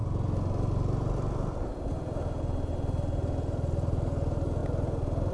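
Motorcycle engine running steadily under way, its note dipping briefly about one and a half seconds in before picking up again.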